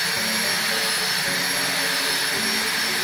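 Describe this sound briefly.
Electric hand angle grinder running steadily with a fine 240-grit sanding disc, a steel knife blade held against it to sand off rust. A loud, steady high motor whine sits over the grinding noise.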